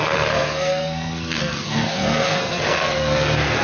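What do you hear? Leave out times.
Radio-controlled model helicopter in aerobatic flight, its rotor and motor whine dipping in pitch and rising again several times as it swoops and turns.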